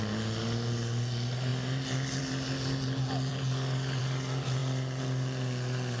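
Fiat 1300 pulling tractor's diesel engine running at steady high revs under full load while dragging a weight sled, its pitch holding nearly level.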